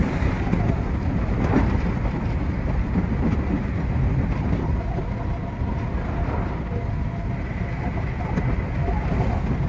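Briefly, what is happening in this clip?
Odakyu 3000 series electric train running, heard from its cab: a steady rumble of wheels on rail with scattered clicks from the track and a faint steady whine.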